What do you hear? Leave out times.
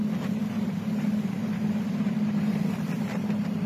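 Patrol boat under way at sea: its engines run with a steady low drone, over a rush of wind and water along the hull.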